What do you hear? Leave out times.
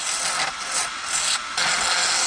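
A planer (jointer) runs with a steady motor hum as a square wooden axe-handle blank is fed over its cutter head.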